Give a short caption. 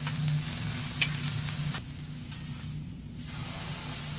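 Beef sirloin searing and sizzling on a teppanyaki iron griddle, with scattered clicks and scrapes of metal spatulas on the plate.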